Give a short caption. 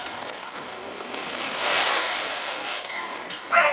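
Granular or powder material pouring from a woven plastic sack into the open stainless steel bowl of a high speed drying mixer.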